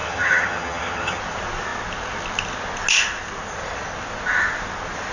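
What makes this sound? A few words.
Lego pieces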